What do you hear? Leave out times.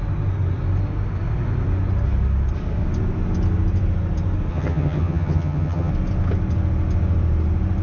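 Volvo L250F wheel loader's diesel engine running steadily as the machine drives, heard from inside the cab, its pitch rising and falling slightly, with scattered light clicks and rattles.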